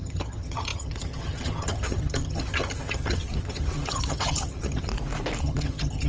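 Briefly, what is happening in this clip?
Close-miked chewing of chicken fajitas and cilantro rice: a continual run of wet mouth clicks and smacks, with a steady low hum underneath.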